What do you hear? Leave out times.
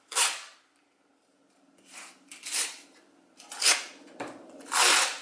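Masking tape ripped off the roll in a series of short pulls.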